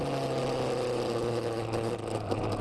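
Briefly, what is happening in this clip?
Yamaha XJ6's inline-four engine heard from on board while riding, its pitch rising and falling again and again as the throttle is opened and closed through the bends. Wind noise on the microphone throughout.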